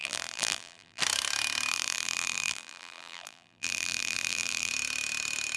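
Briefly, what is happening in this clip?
Cordless impact wrench hammering on the forcing screw of a bearing puller, straining to pull a stuck tailstock cap off its partly drilled taper pins. It comes in bursts.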